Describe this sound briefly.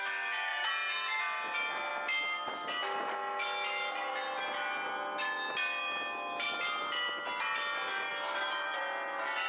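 Bronze carillon bells of the Bruges Belfry played by their automatic mechanism. Many bells are struck in quick succession, ringing out a tune of many overlapping notes, loud and close among the bells.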